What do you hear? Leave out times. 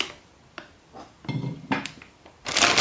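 Plastic instant-noodle packet crinkling and crumpling in the hands, in long bouts broken by a few short pauses.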